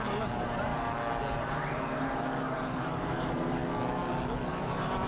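Propeller engines of several radio-controlled model warbird airplanes running together in flight, a steady hum of several overlapping engine tones.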